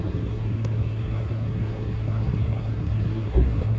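Steady low mechanical hum, heard from inside a motorhome cab while diesel is being pumped at the fuel pump, with a short knock about three and a half seconds in.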